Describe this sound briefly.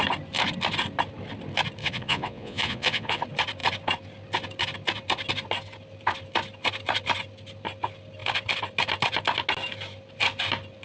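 Kitchen knife slicing shallots on a cutting board.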